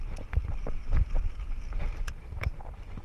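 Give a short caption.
Mountain bike riding over a dirt singletrack trail: tyres rolling on the dirt with frequent rattles and knocks over bumps.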